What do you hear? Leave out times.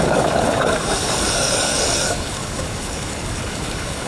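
Scuba diver breathing through a regulator underwater: a hiss on each inhalation.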